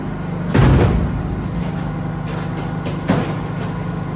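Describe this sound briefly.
A roll of plastic sheeting being handled and set down on a dirt floor.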